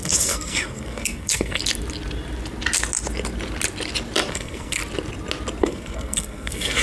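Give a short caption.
A person eating close to the microphone: chewing with frequent sharp, irregular bites, smacks and crunches, from a meal of roti, butter chicken, mutton curry and chicken fried rice with green chillies.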